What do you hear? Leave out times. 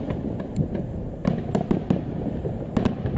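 Aerial firework shells bursting one after another: sharp bangs at irregular intervals, several in quick succession at times, over a continuous low rumble of reports.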